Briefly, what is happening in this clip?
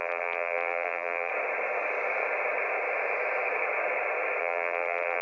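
CB radio receiver on the 27 MHz band hissing with steady static and band noise between transmissions, squelch open.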